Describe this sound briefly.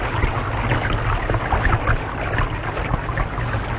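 Shallow rocky stream running and babbling, with a steady low hum underneath.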